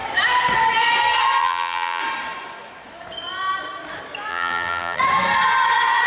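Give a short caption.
A group of young children shouting and cheering in high voices during a dodgeball game, many calls overlapping, with the dodgeball now and then thumping on the gymnasium floor.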